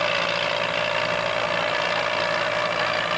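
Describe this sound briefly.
Farmall tractor engine running with a steady note under load as it pulls a tractor-pulling sled.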